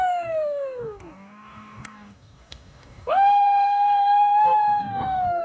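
A person's long, high-pitched cattle call, drawn out on one note and dropping in pitch at the end, heard twice: the first call falls away about a second in, the second starts past the halfway point. Between the calls a shorter, lower steady tone sounds for about a second.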